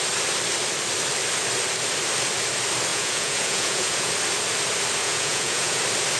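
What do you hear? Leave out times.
Mountain stream rushing over rocks through shallow rapids: a loud, steady rush of water.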